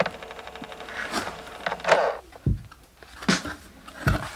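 Unboxing noises: the keyboard's box and packaging handled, with rustling and scraping between several sharp knocks and a couple of dull thumps.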